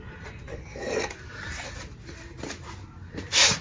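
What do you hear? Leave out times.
Fingers turning a nut and washer onto the lower mounting stud of a motorcycle rear shock absorber.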